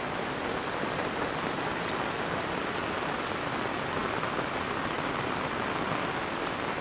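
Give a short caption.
Heavy rain falling on wet brick paving and puddles, a steady even hiss.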